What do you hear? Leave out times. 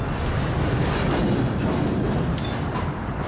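Rail-yard noise: a diesel engine running steadily under a broad rumble, with a few sharp metallic clanks.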